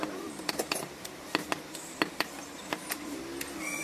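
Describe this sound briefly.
Meat-market ambience: irregular sharp knocks and clicks with faint voices in the background.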